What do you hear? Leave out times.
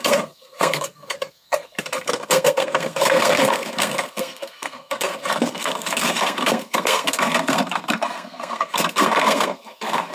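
Thin plastic water jug crackling and clicking as a utility knife cuts into it and hands flex and grip it, irregular and close, with a few short pauses.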